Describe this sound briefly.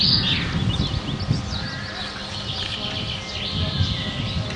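Small songbirds chirping and twittering in quick runs of high notes, over a low, uneven rumble of wind on the microphone.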